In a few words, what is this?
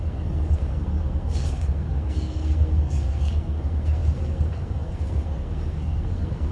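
razor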